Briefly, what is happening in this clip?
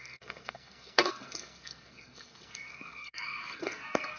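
A metal skimmer working pork ribs in a wok.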